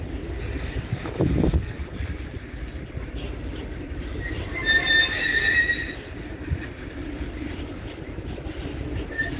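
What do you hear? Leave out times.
Freight train wagons rolling on the rails with a steady low rumble.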